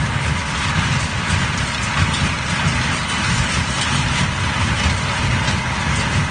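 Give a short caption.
Case CX100 tractor's four-cylinder diesel engine running steadily while pulling a Claas Dominant small square baler that is baling hay, the engine and baler mechanism together, gradually getting louder.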